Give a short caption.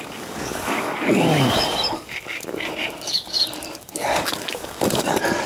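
A big mirror carp of about 54 pounds thrashing while being held, with wet slaps and sharp knocks.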